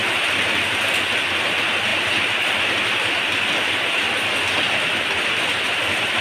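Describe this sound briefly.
Steady rain falling, an even hiss.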